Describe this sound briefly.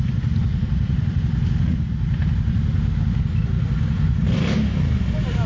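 Quad bike (ATV) engine revving hard as its wheels spin in deep mud, getting nowhere: the quad is bogged down.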